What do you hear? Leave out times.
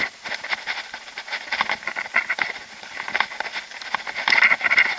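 Mountain bike riding over a gravel forest track.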